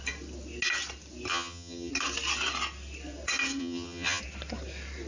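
Stainless steel plate clinking and scraping as paneer cubes are stirred and mixed in it, with a few sharp clinks against the metal.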